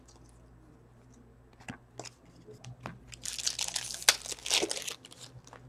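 A foil 2014-15 Upper Deck Series 1 hockey card pack being torn open and its wrapper crinkled: a dense crackling rustle lasting about a second and a half past the middle, after a few light ticks of cards being handled.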